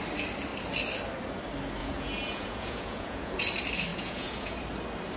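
A metal spoon scooping dry popcorn kernels in a steel bowl, clinking against the bowl while the hard kernels rattle, in a string of short irregular bursts.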